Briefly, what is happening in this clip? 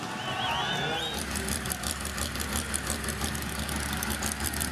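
Turbocharged Chevrolet Caravan drag car's engine running loud, its pitch falling and rising with the revs, broken by abrupt changes.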